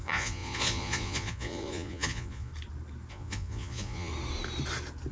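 Soft clicks, taps and light rustling of trading cards being handled and slid into plastic card sleeves, with a couple of sharper ticks.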